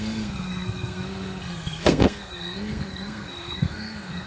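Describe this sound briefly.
Electric motor and propeller of a Seagull Super Decathlon RC plane, its whine rising and falling in pitch with the throttle during 3D flying.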